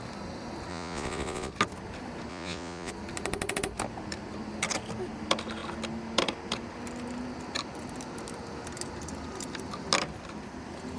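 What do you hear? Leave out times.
Metal hand tools and parts clinking and knocking, with three short runs of rapid, evenly spaced clicks.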